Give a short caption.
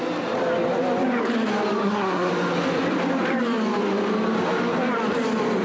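IndyCars' twin-turbo V6 engines passing close by in a continuous stream, one car after another, each engine note falling in pitch as it goes past: the field running bunched up on a restart.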